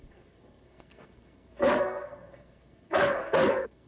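A large shepherd-type dog barking three times: one bark about two seconds in, then two quick barks in a row near the end.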